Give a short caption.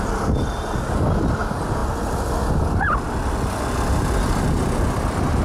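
Steady low rumble of road and vehicle noise mixed with wind on the microphone.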